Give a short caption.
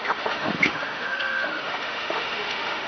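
Gulls and brent geese of a shore flock calling over a steady hiss of wind and sea.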